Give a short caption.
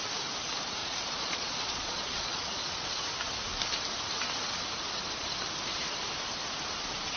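Steady rain falling, a continuous hiss with scattered sharper drop ticks.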